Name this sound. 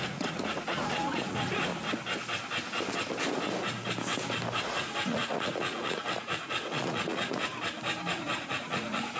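dog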